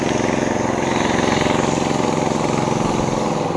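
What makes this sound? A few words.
boat engine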